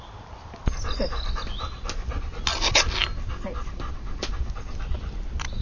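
A dog panting rapidly, starting about a second in, with a brief louder scratchy noise near the middle.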